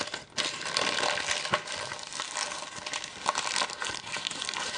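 Paper wrapper on a burrito crinkling and rustling as it is peeled back by hand: a dense run of small crackles starting about half a second in.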